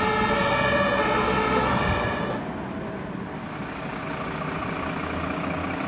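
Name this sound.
fire engine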